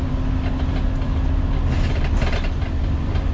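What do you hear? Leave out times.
Scania N230UD double-decker bus's five-cylinder diesel running on the move, heard from inside the passenger saloon: a steady low rumble whose engine note shifts up and down in pitch as the bus changes speed, with scattered rattles and knocks from the body.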